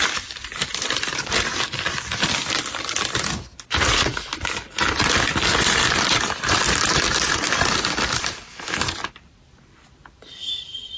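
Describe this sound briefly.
Grey plastic mailing bag crinkling loudly and being torn open by hand, with several sharp louder rips.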